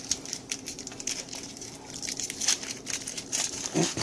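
Panini Prizm football cards handled by hand, with light crinkling and scattered small ticks as the cards and pack wrappers are shuffled and sorted, over a faint steady hum.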